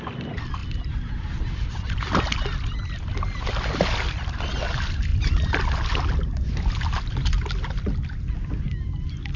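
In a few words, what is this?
fish splashing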